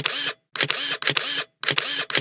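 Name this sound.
camera shutter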